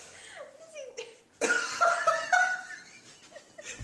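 A person laughing in a burst about one and a half seconds in, after a few faint, short vocal sounds.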